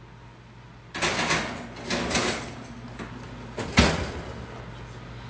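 A covered Dutch oven sliding onto the oven rack with scraping and rattling, then the oven door shutting with a single thud about four seconds in.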